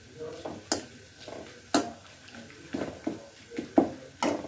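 A metal slotted spoon clinking and scraping against an aluminium kadhai as whole spices (bay leaves, cinnamon stick, black cardamom) are dropped in and stirred: a string of sharp clinks about a second apart, with short scrapes between them.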